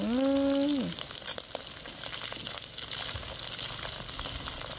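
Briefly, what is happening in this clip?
Small fish sizzling in hot oil with dried red chillies in a large wok, stirred with a bamboo stick, with light scrapes and clicks against the pan.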